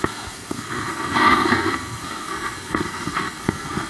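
Hands handling a light spinning rod and reel: about five sharp clicks and knocks, the loudest near the start and about three seconds in, with a short rustle between them.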